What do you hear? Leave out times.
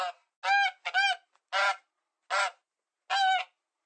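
Swans honking.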